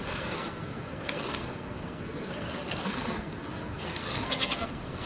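Goats bleating a few times, the clearest call about four seconds in, over a steady low background noise.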